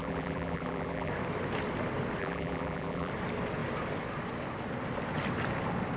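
Steady low drone of a car ferry's diesel engines as the ship passes close, with wind buffeting the microphone.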